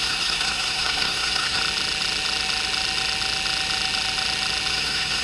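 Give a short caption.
Maxtor 8051A 41 MB hard drive seeking continuously under a head-movement test: a rapid, even stream of head clicks over a steady whine from the spindle, whose bearings are noisy.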